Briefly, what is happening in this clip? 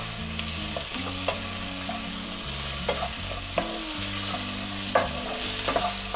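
Tomatoes, shallots and dried red chillies sizzling in oil in a nonstick pan, with a spatula stirring and pressing them so that it scrapes and knocks on the pan now and then.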